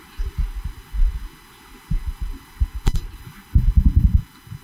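Microphone handling noise: irregular low thuds and bumps as a handheld microphone is moved, with a sharp click about three seconds in and a quick run of thuds just after.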